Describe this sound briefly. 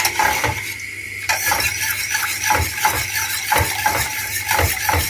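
Wire whisk beating a milk-and-flour cream as it cooks toward thickening in a stainless steel pot, clicking rapidly against the pot's sides and bottom.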